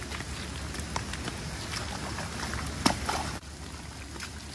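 Footsteps in gumboots squelching and splashing through mud and puddles on a waterlogged path, with one louder splash about three seconds in.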